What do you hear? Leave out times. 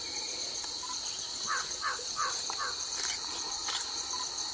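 A steady, high-pitched insect chorus, with short runs of three or four repeated calls from another animal several times, and a few sharp clicks.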